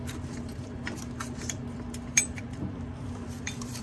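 Light metallic clinks and taps as a modified Honda CR-V steel T-bracket is shifted by hand into position against the subframe and transmission, with one sharper clink about two and a half seconds in.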